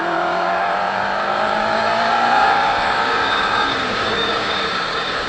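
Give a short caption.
Motorcycle engine through its exhaust pipes.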